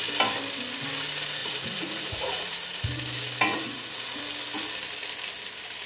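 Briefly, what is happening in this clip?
Squeezed, soaked soya chunks (meal maker) frying with onions in hot oil in a nonstick pot, sizzling steadily while a wooden spatula stirs and scrapes them.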